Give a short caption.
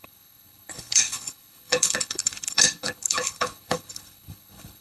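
Screwdriver tip clicking and scraping in the heads of rusted Phillips screws on a steel brake rotor.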